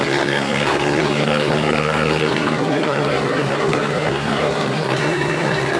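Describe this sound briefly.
Motorcycle engine heard from on board while riding at speed, running steadily.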